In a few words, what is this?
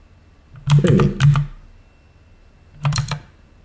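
keyboard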